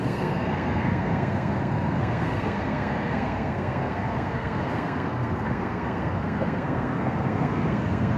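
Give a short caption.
Steady outdoor background noise: a continuous low rumble and hiss of the kind distant road traffic makes, with no distinct events.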